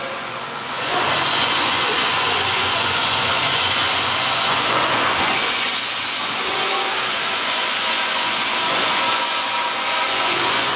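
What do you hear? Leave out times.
Robot-held abrasive disc grinding the welded corner of a steel car door frame: a harsh scraping hiss with a thin high whine from the spinning disc.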